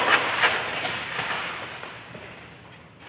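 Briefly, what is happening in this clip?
Badminton rally.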